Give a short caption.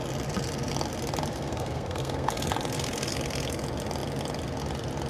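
Steady low hum of a small motor, with a few faint taps.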